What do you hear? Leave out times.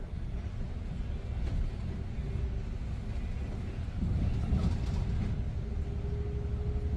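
Cabin sound of a Hyundai New Super Aerocity city bus under way: its C6AF Q290 CNG engine and drivetrain give a loud, steady low rumble.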